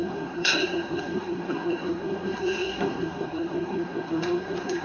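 Spoon scooping stuffing into bell peppers: one sharp clink of the spoon against the glass bowl or pepper, then softer scraping, over a steady low hum.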